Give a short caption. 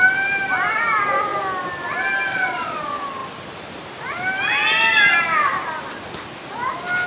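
Cats caterwauling.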